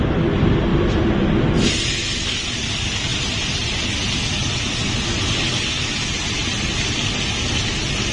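Seasoned bone-in beef steak sizzling in a hot cast-iron skillet, a steady high hiss of searing fat and juices. The sizzle starts suddenly about one and a half seconds in, after low background noise.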